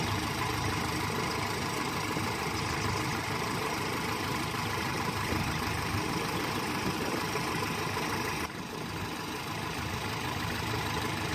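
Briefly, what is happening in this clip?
Recorded engine sound of a toy JCB backhoe loader, a steady idling diesel rumble with a knock.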